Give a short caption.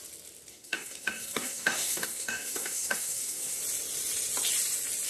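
Tempering spices (mustard seeds, cumin, urad and chana dal, curry leaves and asafoetida) sizzling in hot oil in a small pan.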